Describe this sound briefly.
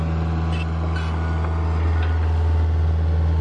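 John Deere 50G mini excavator's diesel engine running steadily.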